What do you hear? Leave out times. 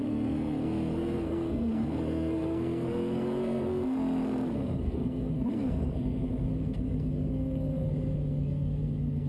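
Limited Late Model stock car engine heard from on board, revving up along each straightaway and dropping off into the turns, several times over.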